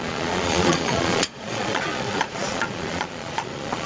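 Butcher's cleaver chopping goat meat on a wooden tree-stump chopping block: a run of sharp chops, about two to three a second, the loudest about one and a half seconds in.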